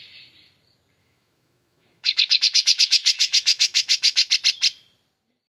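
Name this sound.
bulbul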